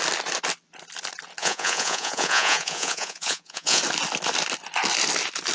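White plastic sleeve crinkling and rustling as a diamond-painting canvas is slid back into it, with a brief pause about half a second in.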